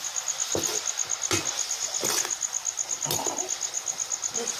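Steel ladle stirring curry in a steel kadhai, knocking against the pan four times, the second knock loudest. Behind it, crickets chirp steadily at a high pitch, about six chirps a second.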